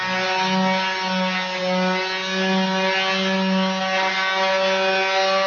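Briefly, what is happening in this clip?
Electric sander running on a sheet of plywood: a steady motor hum whose loudness rises and falls a little as it is worked across the board.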